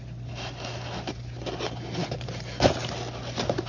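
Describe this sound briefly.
Hand-turned cardboard knob of a homemade cardboard vending machine, rubbing and scraping with crinkling, and a few light knocks as it turns and the prize flap is handled.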